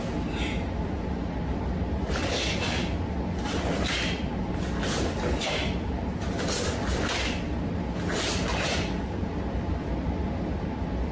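Karate kata techniques: a string of quick, sharp swishes and snaps as punches and blocks are thrown, about half a dozen in a run, then two fainter ones near the end. A steady low room hum lies underneath.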